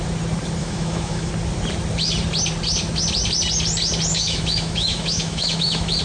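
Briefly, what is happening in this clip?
A small songbird singing two rapid trills of short, quick, downward-sweeping notes.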